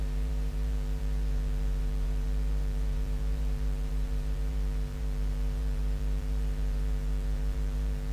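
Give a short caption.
Steady electrical mains hum with a hiss under it, from the recording chain.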